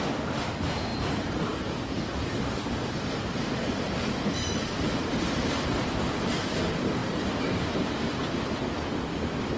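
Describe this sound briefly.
Autorack freight cars rolling past with a steady rumble and clatter of steel wheels on the rails.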